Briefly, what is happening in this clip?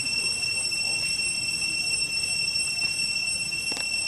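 A steady high-pitched whine held on one pitch with overtones above it.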